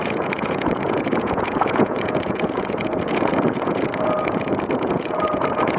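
E-mountainbike on plus tyres ridden through snow, heard from a camera mounted on the bike: wind buffeting the microphone, the tyres in the snow and the bike rattling over bumps. A faint whine of its Bosch Performance mid-drive motor comes and goes in the second half.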